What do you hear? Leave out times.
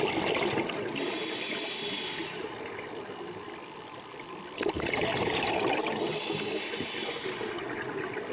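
Scuba diver breathing through a regulator underwater: a hiss on each inhale.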